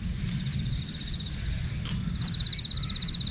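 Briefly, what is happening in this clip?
Shovel digging into stony soil, its blade knocking and scraping a dozen or so times, over the steady pulsing chirp of insects.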